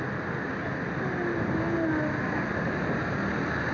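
Steady rushing noise of riding a motorbike in city traffic: the bike's engine and road noise mixed with wind on the microphone and the hum of surrounding scooters.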